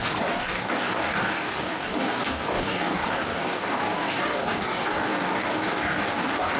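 A thick chicken and potato curry bubbling and simmering in an open pan, with a wooden spatula stirring through it, giving a few faint knocks against the pan.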